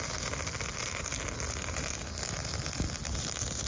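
Wood fire crackling in a brazier under a wire grill, with sausages on a skewer sizzling in the flames.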